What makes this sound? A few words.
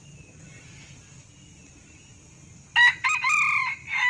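junglefowl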